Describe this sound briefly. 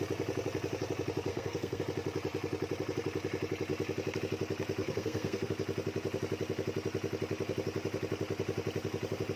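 Honda CB150R single-cylinder motorcycle engine idling steadily through a very long homemade exhaust pipe made of old cans.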